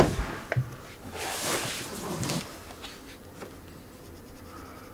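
Pen or pencil scratching on paper, a boy drawing in short, faint strokes that thin out in the second half.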